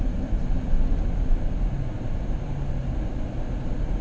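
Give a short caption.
A car heard from inside the cabin: a steady low rumble of engine and road noise.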